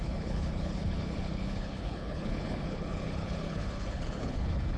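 Motorcycle engine running steadily while riding at road speed, with wind and road noise over the microphone.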